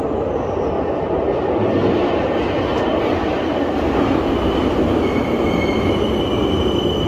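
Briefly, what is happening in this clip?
Glasgow Subway train rumbling in out of the tunnel and pulling into the station.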